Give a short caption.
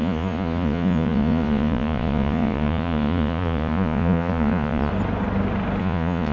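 Leonardo AW139 twin-turboshaft helicopter running at takeoff power as it lifts off the runway and moves forward in a low hover: a steady sound of rotor and turbines that swells a few times.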